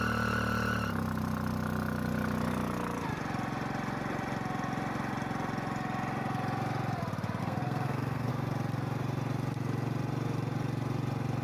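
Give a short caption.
Motorcycle engine held at high revs during a burnout, with the spinning rear tyre giving a steady high squeal.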